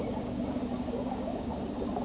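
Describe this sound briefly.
Running stream water, a steady low burble, with a steady low hum underneath.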